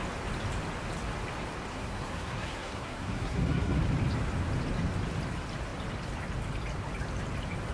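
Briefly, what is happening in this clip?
Steady heavy rain falling.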